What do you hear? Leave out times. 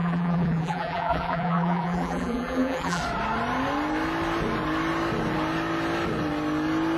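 Car engine heard from inside the cabin, accelerating hard through the gears: the revs climb, drop at each gear change and climb again.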